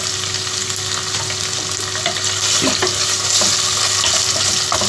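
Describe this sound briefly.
Chopped onion, green pepper and minced meat sizzling steadily in a stainless steel pot, with a wooden spoon stirring and scraping against the pot in scattered knocks. The onion is being fried down until soft.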